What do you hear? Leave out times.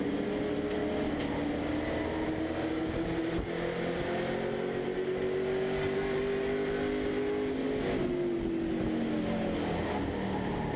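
Race truck's engine heard from inside the cabin at racing speed, its note climbing steadily under power.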